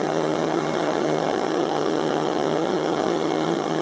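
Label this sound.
CNC cutter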